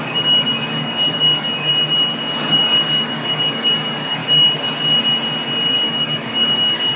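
A steady high-pitched tone with a low mechanical hum and a wash of noise beneath it.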